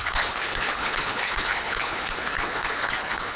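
Audience applauding, with one set of claps close to the microphone standing out at about three a second.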